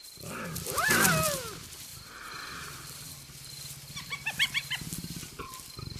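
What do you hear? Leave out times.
Spotted hyenas calling. There are two short calls.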